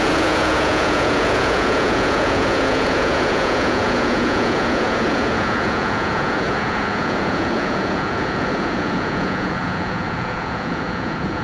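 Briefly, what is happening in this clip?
Suzuki Hayabusa's inline-four engine pulling hard at full throttle near top speed, under a loud rush of wind on the microphone.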